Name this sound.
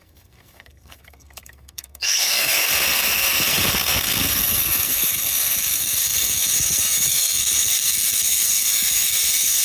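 drill bit sharpener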